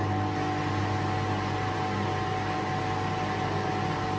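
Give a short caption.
A 5 kg washing machine running a quick wash programme: a steady motor hum with a few whining tones over a noise bed, unchanging throughout.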